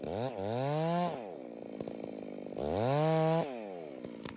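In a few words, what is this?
chainsaw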